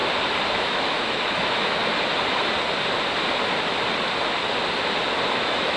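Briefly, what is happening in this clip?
River rapids rushing steadily, an even wash of white water.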